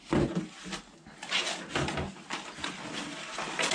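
Paper pages being handled and turned, rustling, with a sharp knock about a third of a second in and another near the end.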